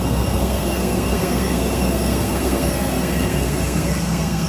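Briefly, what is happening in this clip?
Steady roar of airport apron noise: aircraft engines and ground vehicles running, with a faint high whine.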